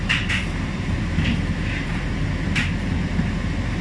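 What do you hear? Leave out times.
Hotpoint Aquarius TCL770G condenser tumble dryer running in its cool-tumble stage, the drum turning without heat: a steady low hum with irregular light clicks and knocks throughout.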